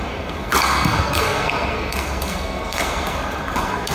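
Badminton rally: a sharp racket strike on the shuttlecock about a second in, the loudest sound, followed by lighter knocks and clicks of play, all echoing in a large hall.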